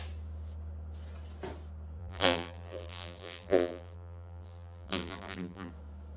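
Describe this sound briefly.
Scattered clicks and knocks of hands working at a Kawasaki Voyager's hard saddlebag.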